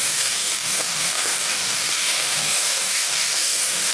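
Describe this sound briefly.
Turmeric-coated climbing perch (koi fish) shallow-frying in mustard oil in an iron wok, with a steady, loud sizzle.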